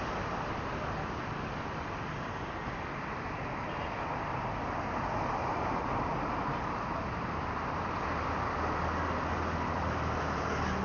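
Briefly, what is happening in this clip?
Street traffic of cars and motorbikes passing, a steady hum of engines and tyres.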